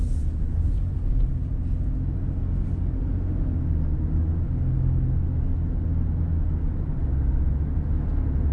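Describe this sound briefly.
Car driving: steady low engine and road rumble.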